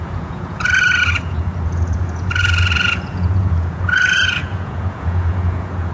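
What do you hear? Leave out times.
Raccoon calling over and over.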